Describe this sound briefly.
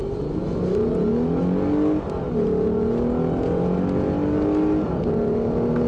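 Lexus IS 350 F Sport's 3.5-litre V6 engine accelerating at full throttle, heard from inside the cabin, its pitch climbing through each gear and falling back at two upshifts.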